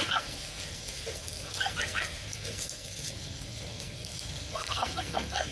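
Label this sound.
goose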